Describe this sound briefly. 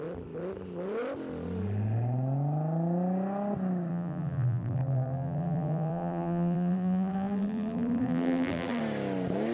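Toyota Supra six-cylinder engines heard through aftermarket exhausts in a run of short clips. First a car comes by with its pitch falling.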